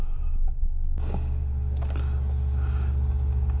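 A loud, steady low rumble with a faint hum above it, and a few faint clicks in the first second or so.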